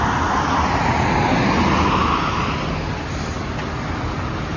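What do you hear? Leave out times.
Road traffic: a steady low rumble with vehicles passing on the roadway alongside.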